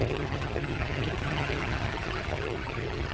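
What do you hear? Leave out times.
Feral pigeons cooing over and over in low, soft repeated calls over a steady rushing background, with a few short knocks.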